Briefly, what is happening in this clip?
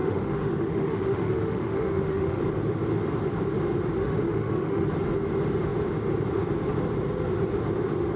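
Steady drone of a Boeing 777-200's jet engines and rushing air heard inside the cabin, unchanging and loud, as the airliner rolls along the ground after landing.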